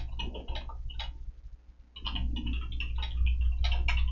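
Computer keyboard keys clicking in quick irregular runs of typing, with a short pause near the middle, over a steady low hum.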